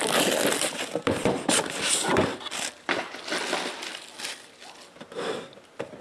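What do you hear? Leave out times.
Hands unwrapping and opening a trading-card hobby box: plastic wrap crackling and tearing, with scrapes and sharp knocks of the box being handled, in irregular bursts.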